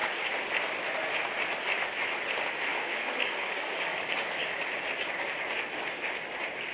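Steady applause from a crowd, dying away near the end.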